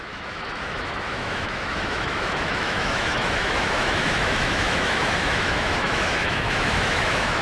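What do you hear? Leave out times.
Airflow rushing over the onboard camera of a 1/8 scale Nemere RC glider in flight, a steady whooshing wind noise.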